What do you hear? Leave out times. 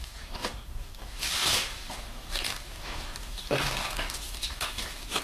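Crinkling, crumbling and scraping as gloved hands break off and pull out flaky rust crust and fibrous mouse-nest debris packed into the top of an engine block. The sound comes as irregular short crackles and rustles.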